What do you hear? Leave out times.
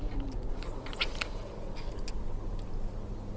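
Scattered light clicks and ticks from a baitcasting reel being handled and cranked while a lure is worked, in small clusters, over a steady low hum.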